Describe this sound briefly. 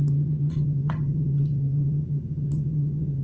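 A steady low hum with a few light clicks and taps as fresh flowers are dropped into an empty plastic water bottle and fingers brush its neck.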